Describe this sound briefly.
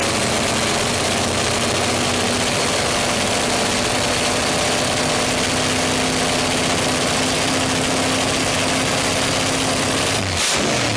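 A car engine idling steadily.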